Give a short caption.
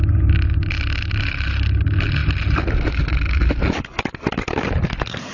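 Cockpit noise of a light single-engine propeller plane: a loud low engine drone with wind noise.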